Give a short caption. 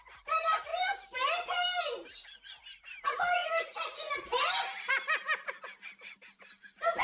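Only speech: a person talking excitedly in a high-pitched voice.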